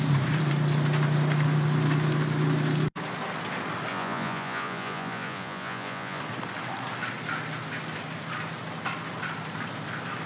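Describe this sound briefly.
Steady outdoor hiss.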